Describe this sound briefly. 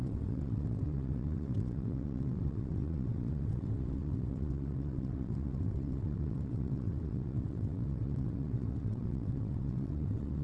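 Boeing 737-800 jet engines at takeoff thrust heard from inside the cabin over the wing: a loud, steady low rumble during the takeoff roll.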